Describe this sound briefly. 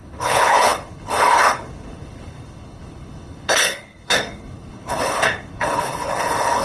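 Abrasive cut-off chop saw cutting steel, its motor and wheel running steadily.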